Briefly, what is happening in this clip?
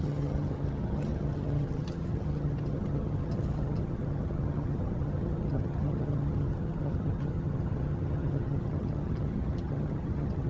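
Car driving: steady low engine hum and road rumble.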